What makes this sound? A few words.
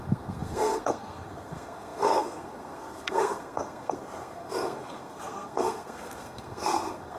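breathing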